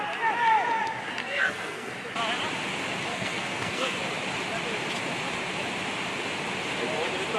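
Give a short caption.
Football players shouting calls to each other across the pitch.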